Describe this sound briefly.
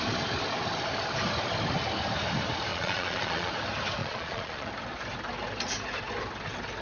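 A small Komatsu bulldozer's diesel engine running steadily, with scattered clanks and knocks.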